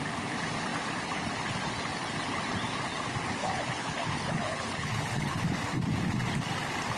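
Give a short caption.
Steady rushing of flowing water, as of a nearby stream.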